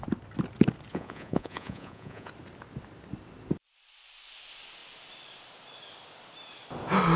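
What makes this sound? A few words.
knocks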